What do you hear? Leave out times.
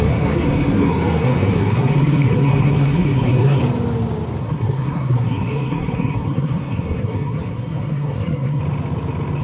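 Nissan Diesel KL-UA452MAN city bus's diesel engine under way.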